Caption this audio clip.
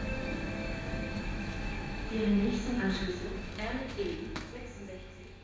Electric Train Pulls Up
A Deutsche Bahn DB electric RE (regional) train pulling up at a station (Gesundbrunnen, Berlin).
Recording binaurally using Primo EM258s into a Sony PCM A10.